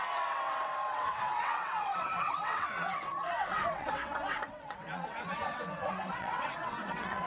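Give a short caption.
Crowd of spectators shouting and chattering, many voices overlapping.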